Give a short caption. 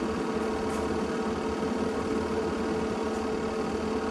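Film projector running: a steady mechanical whirr with a constant hum that does not change, and a few faint ticks.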